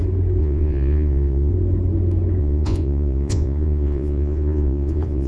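Small metal clutch parts of a model engine being handled and fitted by hand: a few light, sharp clicks and taps, spaced a second or more apart, over a steady low hum.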